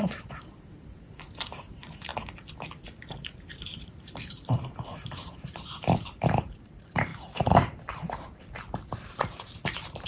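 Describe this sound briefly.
Pug chewing and biting small pieces of fresh fruit: a string of quiet, sharp chewing clicks.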